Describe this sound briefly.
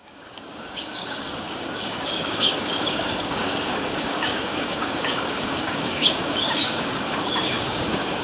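Small songbirds chirping and twittering in short, high calls over a steady low background noise.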